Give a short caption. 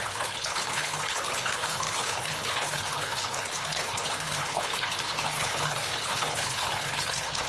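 Water from a small tabletop fountain's spout trickling and splashing steadily into a pebble-filled basin, with a low hum underneath.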